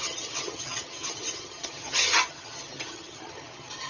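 Metal spatula scraping and stirring a thick barfi mixture of milk, milk powder, sugar and ghee around a kadhai: a soft, repeated rasping, with a louder scrape about two seconds in. The mixture has thickened almost to a dough and is starting to stick to the pan.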